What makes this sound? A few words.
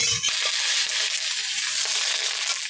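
frying food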